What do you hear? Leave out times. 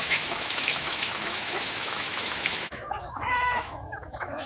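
Steady rain falling on trees and wet ground.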